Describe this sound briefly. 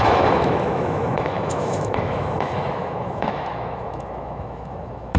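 Aerial firework shells bursting one after another.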